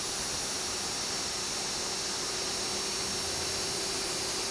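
DeWalt cordless drill running at a steady full speed with a steady whine, boring a countersunk pilot hole for a screw into the solid-wood skirt board.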